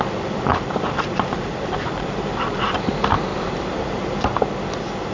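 Short, sharp clicks from a Leatherman Crater c33Lx folding knife being handled while its blade is folded shut. There are about six clicks, the loudest a little over half a second in, over a steady hiss.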